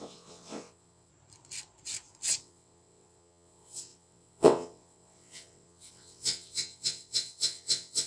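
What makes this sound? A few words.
side cutter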